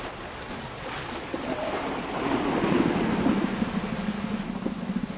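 Surf washing on a beach, with a low rumbling sound that builds from about one and a half seconds in and holds until near the end.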